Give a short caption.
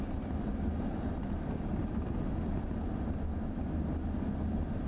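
Steady road and engine noise from inside a moving van, strongest at the low end, with no separate knocks or bangs.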